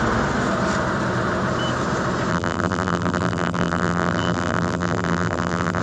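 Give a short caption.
Grimme SE 260 potato harvester working behind a Deutz-Fahr Agrotron 130 tractor, engine and machinery running steadily.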